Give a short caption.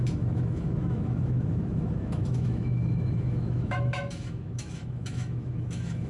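Steel pav bhaji masher and spatula knocking and scraping on a large flat tawa as the bhaji is mashed.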